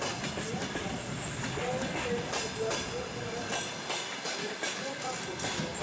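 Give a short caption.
Passenger carriages of a departing train rolling past at low speed, wheels clattering over rail joints, with a wavering squeal from the wheels on the rails.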